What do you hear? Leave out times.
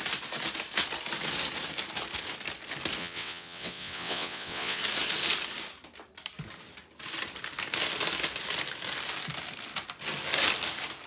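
Cardboard shipping box being torn open and unpacked by hand: cardboard and packing tape tearing, scraping and crinkling in irregular spells.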